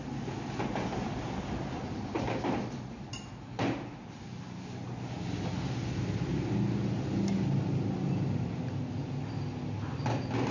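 Metal parts of a diesel injection pump clinking and knocking as it is worked apart in a vise, a few sharp knocks, the loudest about three and a half seconds in and two more near the end, over a steady low machine hum.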